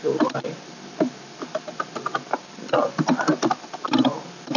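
Computer keyboard being typed on: irregular keystroke clicks, several a second, with short pauses between bursts.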